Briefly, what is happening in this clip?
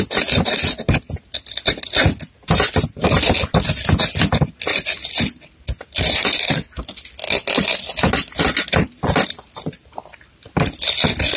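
Pestle working spices in a cobek mortar.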